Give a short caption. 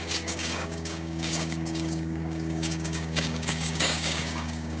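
Dogs scuffling and pouncing in snow, with a few short sharp crunches or knocks.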